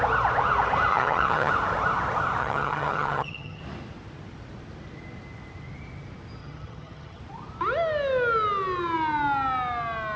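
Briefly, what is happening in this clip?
Motorcade sirens from a traffic-police escort car and an ambulance: a fast warbling yelp.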